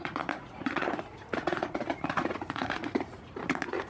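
Goats moving and feeding at close range: a rapid, irregular run of clicks, taps and short scuffs.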